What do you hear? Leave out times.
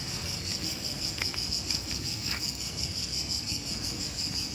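Insects shrilling in a steady, high-pitched chorus with a fine, rapid pulse, over a low rumble of wind on the microphone.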